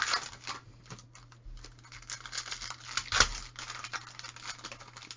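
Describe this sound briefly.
Silver foil trading-card pack wrappers being torn open and crinkled by hand: irregular crackling rustles.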